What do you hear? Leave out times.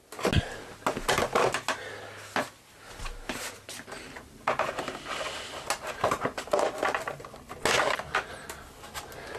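Clicks, knocks and plastic snaps of a motorcycle side cover being taken off.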